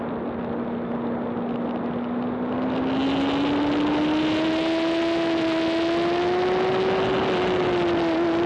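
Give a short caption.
Honda CBR600RR inline-four racing engine at high revs, its pitch climbing and easing off in long smooth sweeps as the throttle is worked. Wind rushes loudly over the microphone for two long stretches.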